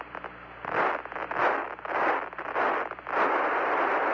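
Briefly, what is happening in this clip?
Static on the Apollo lunar module's air-to-ground radio link.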